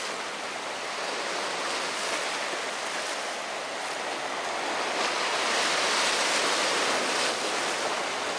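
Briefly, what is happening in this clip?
Ocean waves breaking and surf washing, with wind gusting on the microphone.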